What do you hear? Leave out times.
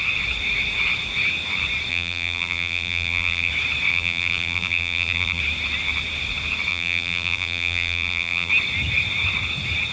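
A chorus of tree frogs calling: many overlapping calls merge into a steady, high-pitched trilling drone that never breaks.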